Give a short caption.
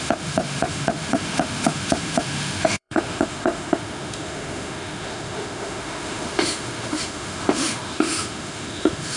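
Cleaver chopping garlic on a wooden chopping board: scattered sharp knocks.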